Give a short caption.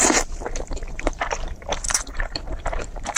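A person eating spicy wide flat noodles close to the microphone: wet chewing and smacking throughout.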